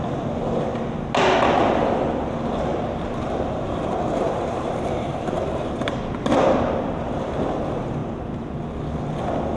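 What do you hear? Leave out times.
Skateboard wheels rolling steadily on a concrete bowl, with several sharp knocks and thuds as the board strikes and lands on the concrete.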